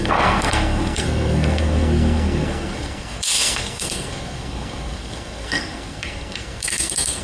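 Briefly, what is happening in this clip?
Ratcheting torque wrench clicking as nuts are run down onto the studs of a plunger pump housing.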